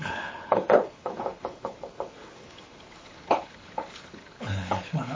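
Watercolour painting gear being handled: a quick run of light knocks and clicks, about five a second for a second and a half, then a couple of single clicks. A man's wordless murmur comes near the end.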